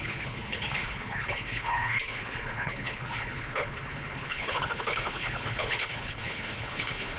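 Wire whisk scraping and tapping against the inside of a metal pot, scooping out thick creamy dressing, with many irregular clicks and clinks over a steady low hum.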